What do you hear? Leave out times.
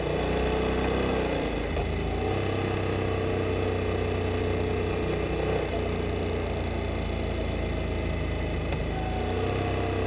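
Honda Integra NC750D's 745 cc parallel-twin engine running on a mountain-pass descent, picked up from under the seat. Its pitch holds steady, sags, and steps up and down several times as the revs change.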